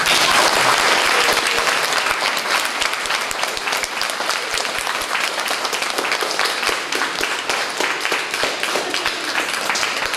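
Audience applauding: the clapping breaks out suddenly and holds steady and loud.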